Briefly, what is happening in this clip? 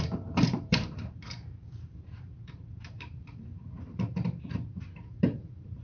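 A screwdriver working on a wall outlet's mounting screws and metal strap while the outlet is handled in its electrical box: short metal and plastic clicks, scrapes and taps in several clusters, over a steady low hum.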